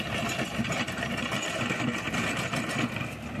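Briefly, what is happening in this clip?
Mahindra Sarpanch tractor's diesel engine running steadily under load while it drives a Shaktiman rotavator through dry soil.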